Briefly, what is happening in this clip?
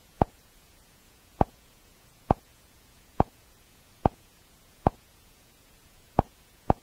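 Google TV interface navigation sounds on a Chromecast: short clicks, one each time the highlight moves between menu tiles.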